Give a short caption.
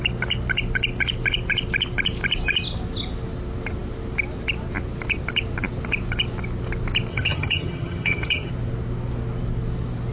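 Osprey calling.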